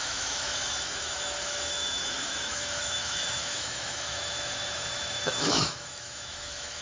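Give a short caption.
Bissell 3-in-1 Turbo corded stick vacuum running steadily on carpet with a thin motor whine.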